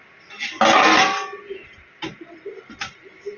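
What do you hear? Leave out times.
Kitchen utensils handled on a cutting board.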